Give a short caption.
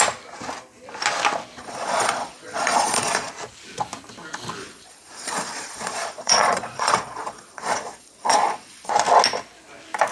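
Eating noodle soup: irregular slurps and chewing noises, with a few sharp clicks of chopsticks against the bowl.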